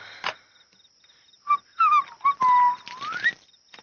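A person whistling: a few short notes, then a long held note that slides upward at the end, over a steady chirring of crickets.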